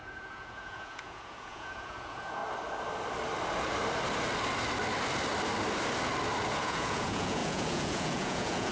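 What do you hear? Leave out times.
Kintetsu 22000 series ACE limited express electric train passing through a station at speed without stopping.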